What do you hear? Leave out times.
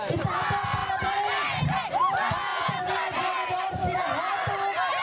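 A crowd of supporters cheering and shouting in celebration of a win, many voices at once.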